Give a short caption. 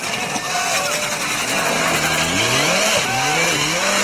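Rally cars at full throttle on a gravel stage.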